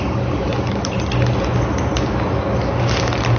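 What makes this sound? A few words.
plastic bag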